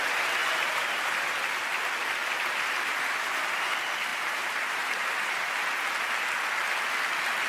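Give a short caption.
Large crowd applauding, a steady dense clapping.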